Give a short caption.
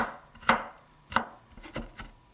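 Knife mincing garlic on a wooden cutting board: a dozen or so quick, uneven chops.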